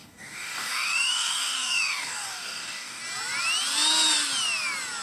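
Milwaukee rotary tool switched on with a click. Its motor whine rises and falls in pitch twice as the variable speed is turned up and down, and it clicks off near the end.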